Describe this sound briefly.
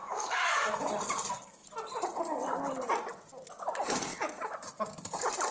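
A flock of Aseel chickens clucking while being fed torn roti.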